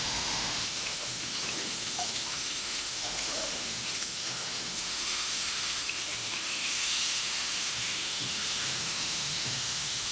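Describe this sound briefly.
Pork chops sizzling steadily in hot oil in a nonstick frying pan.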